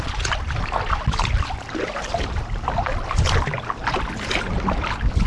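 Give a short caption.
Sea kayak being paddled.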